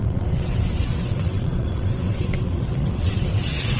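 Street traffic: a steady low rumble of engines, with a hiss that swells twice.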